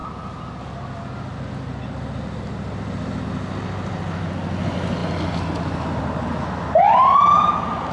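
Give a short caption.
Emergency vehicle siren.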